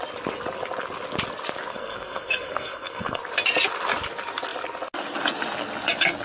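Mutton and tomatoes sizzling in an aluminium pressure cooker while a metal spatula stirs them, scraping and clinking against the pot. The sharpest clinks come near the end.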